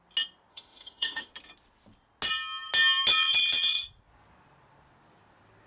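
Loose metal wheel-fitting parts clinking and ringing: a few light clicks, then from about two and a half seconds a run of loud ringing metallic clanks, which stops about four seconds in.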